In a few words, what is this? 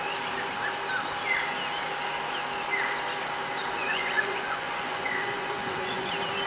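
animal call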